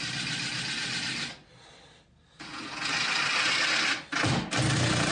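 Ridgid cordless driver driving two screws into pine, a short run of about two seconds, then after a pause a second run that grows louder and is loudest near the end as the screw bites in and seats.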